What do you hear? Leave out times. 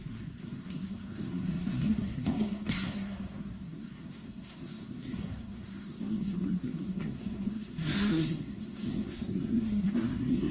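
Indistinct murmur of voices talking quietly in the room, with a few scattered knocks and clicks.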